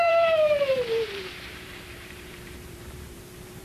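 A person's long, high, wordless yell that slides slowly down in pitch and stops about one and a half seconds in. After it there is only a faint steady hum and hiss from the old film soundtrack.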